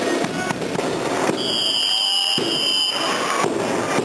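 Parade street noise: the tramp of a troop's boots marching in step over the crowd's hubbub, with a shrill whistle-like tone held for about a second and a half in the middle.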